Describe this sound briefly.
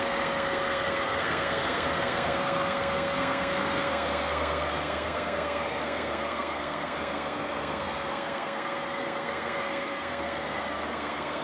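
Vax Platinum Power Max carpet washer's suction motor running, a noisy steady rush with a steady high whine over it.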